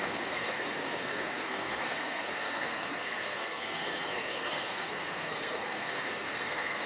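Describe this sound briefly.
Chorus of crickets and other night insects.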